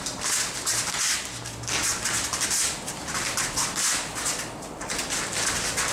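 Two training partners' forearms and hands brushing and rubbing against each other in a Wing Chun one-hand sticky-hand (chi sao) drill: a string of short swishes, about one or two a second.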